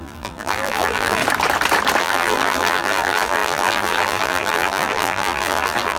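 An outdoor audience applauding, the clapping breaking out about half a second in and easing off near the end.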